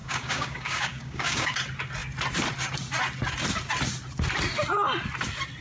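Bouncing and landings on a trampoline mat: a series of short thumps spread through, with a brief vocal cry about four and a half seconds in.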